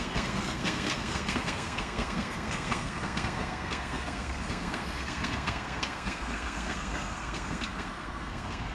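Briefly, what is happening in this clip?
ÖBB Cityjet (Siemens Desiro ML) electric multiple units running through the station: wheels clattering over rail joints and points under a steady electric whine.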